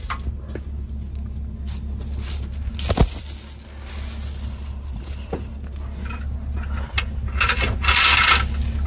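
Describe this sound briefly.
Metal chains and hooks clinking and rattling, with a few sharp knocks, as a car is secured to a tow truck's wheel-lift. The tow truck's engine runs low underneath.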